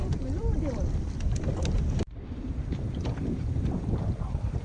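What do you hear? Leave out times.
Wind buffeting the microphone of a camera mounted on a fishing kayak, over the sound of moving water.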